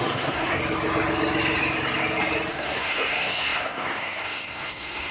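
Cassava slicing machine running under load on its small engine: a steady engine drone beneath a continuous rasping hiss as the cassava is cut into chips.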